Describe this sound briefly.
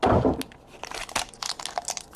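Handling of a trading-card box and the plastic wrapper of the card pack inside it.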